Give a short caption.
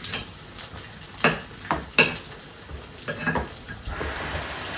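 Scattered clinks and taps of cutlery and dishes over a soft, steady hiss of chicken frying in a pan.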